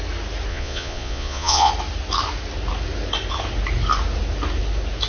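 People chewing and crunching on pickled seafood and raw vegetables close to the microphone: scattered crisp crunches and clicks, loudest about one and a half seconds in.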